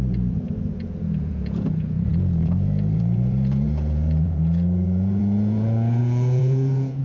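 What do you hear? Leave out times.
Mazda 3's 2.3-litre four-cylinder engine running at low revs while the car is driven slowly, heard from inside the cabin. The engine note dips and picks up again a couple of times.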